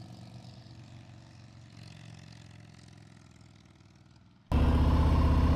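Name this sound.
motorcycle engine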